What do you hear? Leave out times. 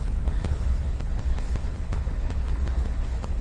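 Steady low rumble of the fishing boat's engine and hull heard from inside the wheelhouse in rough seas, with scattered sharp ticks and rattles on top.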